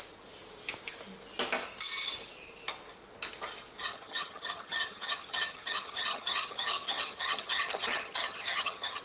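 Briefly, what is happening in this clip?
Metal spoon stirring a thin milk mixture in a bowl, clinking and scraping rapidly against the bowl's sides.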